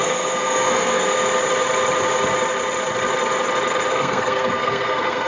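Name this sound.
lathe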